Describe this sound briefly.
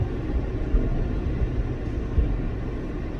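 Steady low rumble of a vehicle heard from inside its cab as it rolls slowly across a ferry's enclosed car deck.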